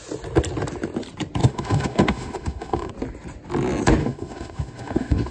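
A large cardboard box being handled and opened by hand: irregular rubbing and scraping of hands over the cardboard and packing tape, with scattered taps and one sharp knock about two-thirds of the way in.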